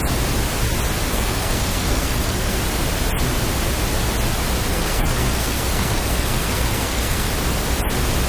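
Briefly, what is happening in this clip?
Steady hiss of static filling the whole sound range, with no speech audible. The hiss drops out for an instant a few times.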